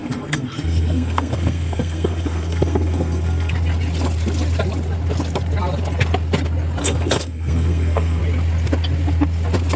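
A metal spoon stirs and scrapes sugar syrup boiling in a pan on a gas stove, giving scattered clicks and scrapes. Under it a steady low hum sets in about half a second in.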